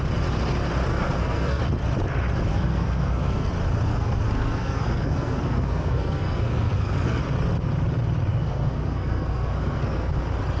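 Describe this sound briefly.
Steady running noise of a Honda Beat scooter heard from the rider's seat, mixed with the surrounding car and motorbike traffic. The noise is heaviest in a low rumble and holds even.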